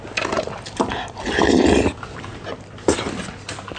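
A person slurping a spoonful of thick yogurt: one loud slurp about one and a half seconds in, with small mouth clicks and smacks before and after it.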